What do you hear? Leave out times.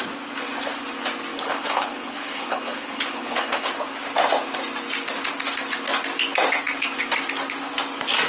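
Husky puppies scuffling over a rope toy on a vinyl floor: scattered clicks and scrapes of claws and the tugged toy.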